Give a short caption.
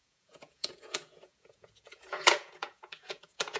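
Plastic clicks, knocks and clatter from a Zelmer Wodnik water-filter vacuum cleaner's parts being handled: the black separator insert with its green foam filter is worked in and out of the water tank and the lid shut. The sounds come in irregular bursts.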